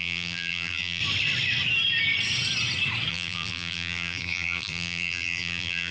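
A chorus of many small birds chirping and calling at once, dense overlapping chirps and short falling calls. There is a single sharp click about four and a half seconds in.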